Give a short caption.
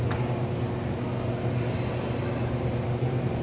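Steady low hum and rumble of supermarket background noise, with a few short sharp clicks.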